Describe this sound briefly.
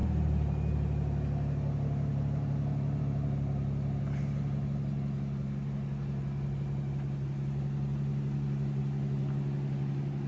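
Aston Martin DBS Volante's twin-turbo V12 idling steadily.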